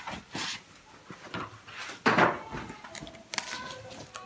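Cotton suit fabric rustling and swishing as folded pieces are handled and spread out, with scattered light knocks; the loudest swish comes a little after two seconds in.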